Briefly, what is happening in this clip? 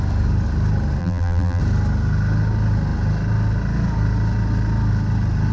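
CF Moto ZForce 1000 side-by-side's V-twin engine running steadily while driving a dirt trail, heard from inside the open cab.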